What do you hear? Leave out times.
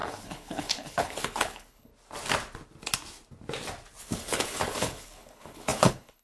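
A German Shepherd tearing and chewing up a cardboard box.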